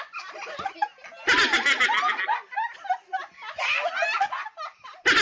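Several people laughing, with two loud bursts of rapid, pulsing laughter, about a second in and again near the end, and lighter giggling between.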